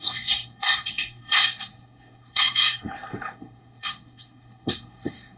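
Eating a fresh vegetable salad with a fork: about half a dozen short, crisp crunches and scrapes with clinks of utensil on dish. The loudest comes about one and a half seconds in.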